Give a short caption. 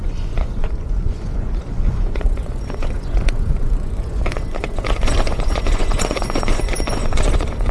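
Wind buffeting the microphone of a moving bicycle camera.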